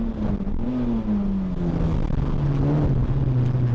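Peugeot 106 rally car engine heard inside the cabin. The revs fall steadily over about two seconds as the car slows, then hold low. About three and a half seconds in they jump back up sharply with a short loud crack.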